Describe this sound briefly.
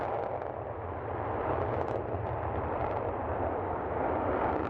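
F/A-18D Hornet's twin General Electric F404 turbofans at full afterburner during a takeoff and climb-out: a loud, continuous jet roar with a rumble and occasional crackle, swelling and easing a little as the jet goes by.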